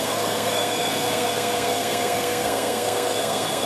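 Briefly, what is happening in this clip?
Vacuum cleaner running with its hose nozzle on the carpet: a steady motor whine with a few scattered clicks.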